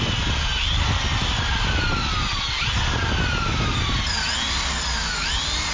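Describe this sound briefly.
Power drill with a spade bit boring into the edge of a wooden door, running steadily under load, its whine sliding slowly down and now and then jumping back up in pitch as the bit cuts.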